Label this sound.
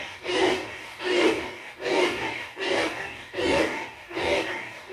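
breathing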